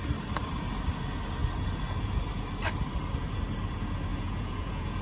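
Steady low rumble and hiss of a car cabin's background noise, with two faint clicks of a door-panel switch being pressed near the start.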